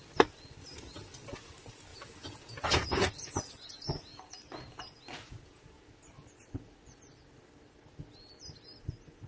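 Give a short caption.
A utensil knocking and scraping in a metal wok in several short clatters, with small birds chirping in the background.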